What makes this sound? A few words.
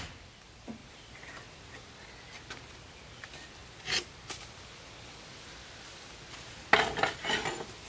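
wood striking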